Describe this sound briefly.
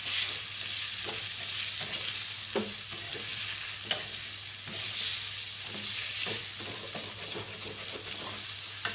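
Blended chilli paste, fried in oil until crisp, sizzling in a metal wok as pineapple chunks are stirred through it. A metal spatula scrapes and knocks against the pan.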